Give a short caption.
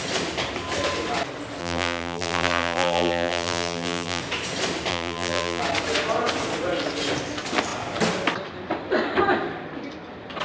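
Location sound of people walking and moving about, with footsteps, scattered knocks and indistinct voices.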